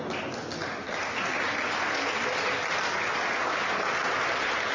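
Audience applauding, building up over the first second or so and then holding steady.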